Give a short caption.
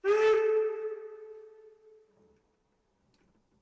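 Gauge 1 brass model of steam locomotive 18 201 running on its test track.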